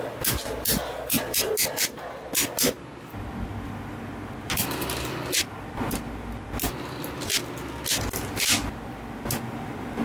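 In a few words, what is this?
magnetic balls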